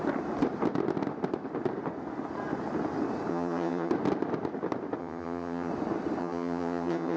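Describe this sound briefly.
Fireworks display in full barrage: many shells bursting in quick succession, sharp bangs over a continuous din of explosions.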